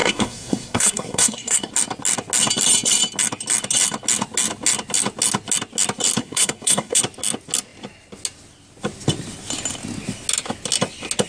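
Ratcheting spanner clicking rapidly, about four clicks a second, as a 10 mm bolt is run down to hold the fire extinguisher mount on the seat rail. The clicks stop shortly before 8 s, then a few more come near the end.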